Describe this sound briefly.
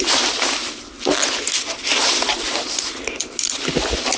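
Irregular small clicks, scrapes and rustling from the parts of a disassembled alternator being handled and worked on.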